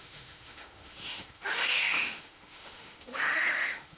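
Two cats fighting, screeching and yowling in three loud bursts about half a second long, with quieter gaps between them.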